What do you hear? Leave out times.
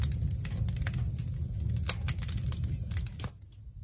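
Wood fire crackling in an open-lidded wood stove, sharp irregular snaps over a low rush of burning.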